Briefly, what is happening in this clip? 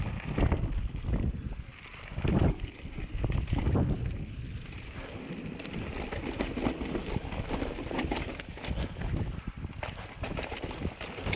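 Wind buffeting the microphone.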